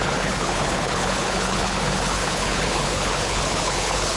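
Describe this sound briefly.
RK37 compact tractor's diesel engine running steadily while it pulls a rear blade along a gravel drive, with a steady hiss of limestone gravel scraping under the blade and tyres.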